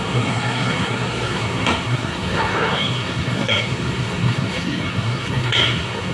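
Onion-tomato masala sizzling in a kadhai as boiled white peas and their cooking liquid are tipped in from a pressure cooker, with a few sharp knocks of metal against the pan, about every two seconds.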